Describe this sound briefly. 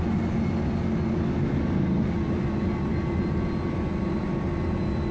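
Scania N113DRB double-decker bus's 11-litre six-cylinder diesel, heard from inside the passenger saloon, running under way.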